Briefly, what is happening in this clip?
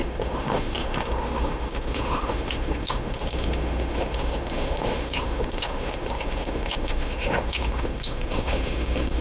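Biting and chewing crispy garlic-crusted chicken (Goobne Namhae Garlic Basasak): irregular sharp crunches of the crust in the mouth, with quieter chewing between.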